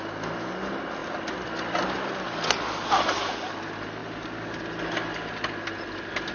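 Land Rover Discovery's four-cylinder turbodiesel engine driving under load, heard from inside the cab, its note rising and falling. Knocks and rattles from the vehicle come through repeatedly over the rough track.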